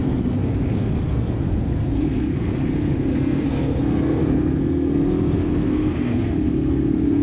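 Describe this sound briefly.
Yamaha TW200's 196 cc air-cooled single-cylinder four-stroke engine running steadily under way on a dirt trail.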